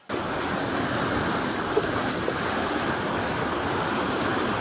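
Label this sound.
river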